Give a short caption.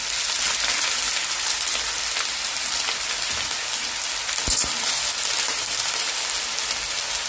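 Soaked, drained noodles frying in hot oil in a nonstick pan.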